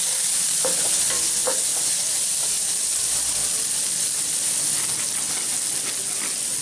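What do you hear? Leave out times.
Shredded chicken, onion and tomato frying with soy sauce in a nonstick wok: a steady sizzle, with a wooden spatula stirring and scraping against the pan now and then.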